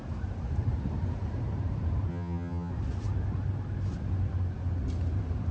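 Gale-force wind buffeting the microphone in a winter rainstorm: a steady deep rumble over the hiss of rain, with three faint short ticks in the second half.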